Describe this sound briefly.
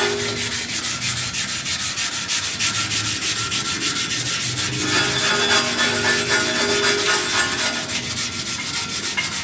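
Hand sanding of a primed 1977 Camaro Z28 bumper with a sanding block and sandpaper: rapid back-and-forth rubbing strokes, with the bumper humming faintly as it resonates under the sanding.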